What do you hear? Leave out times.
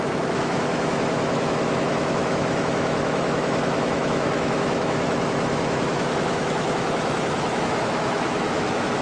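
Winkler+Dünnebier 527 envelope-making machine running: a steady, dense mechanical din with several even hum tones, holding the same level throughout.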